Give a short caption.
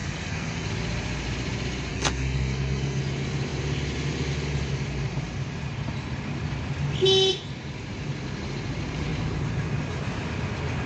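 Engine and road noise heard from inside a moving car.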